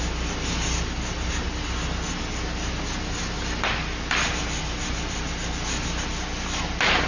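Chalk writing on a blackboard: faint scratching strokes with three sharp taps of the chalk against the board, over a steady low hum.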